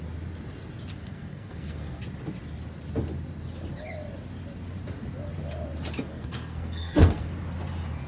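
A car door shutting with a single loud thump about six and a half seconds in, over a low steady hum. A dove coos faintly twice before it, with light bird chirps.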